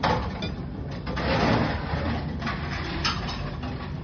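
Café room sounds: scattered clinks and knocks of dishes and cutlery over a low room hum, with a short rise of rushing noise a little before the middle.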